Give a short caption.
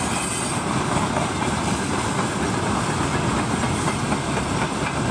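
Freight wagons of a long freight train rolling past close by: the steady rumble and rattle of steel wheels on the rails.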